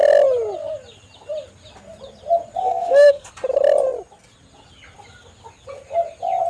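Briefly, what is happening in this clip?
Spotted dove (tekukur) cooing.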